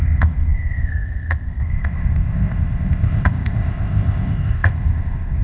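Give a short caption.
Airflow buffeting the microphone of a camera carried through the air by a paraglider in flight.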